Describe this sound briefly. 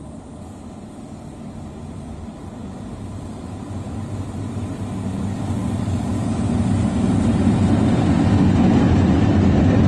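Freight train passing.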